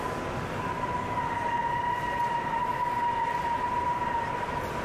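A steady, unwavering tone held for about five seconds, then cutting off, over a constant background din.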